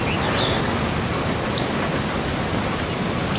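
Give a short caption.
Gould's wild turkey toms gobbling and calling faintly.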